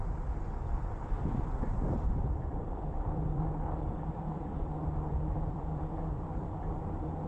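Riding noise from a fat-tire e-bike: low wind rumble on the microphone with rolling road noise, and a steady low hum that comes in about three seconds in.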